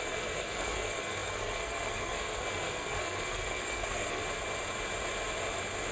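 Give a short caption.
Ridgid shop vacuum running steadily, its hose nozzle sucking lint and dust out of the inside of an electric dryer. A constant rush of air with a steady high whine over it.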